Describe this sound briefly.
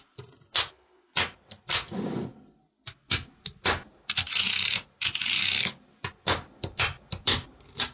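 Small magnetic balls clicking and snapping together in irregular clusters of sharp clicks as strips of them are laid down and stacked into layers.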